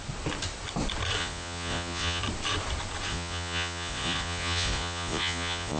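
Irregular scuffs and clicks of handling noise and footsteps as a handheld camera is carried through a small room, with a louder rustle near the end that cuts off suddenly.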